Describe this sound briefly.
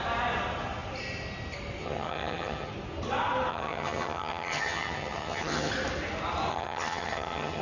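Badminton rackets striking a shuttlecock during a rally, a string of sharp hits at irregular intervals. The hits echo in a large metal-roofed hall.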